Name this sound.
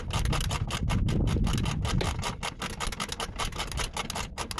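ratchet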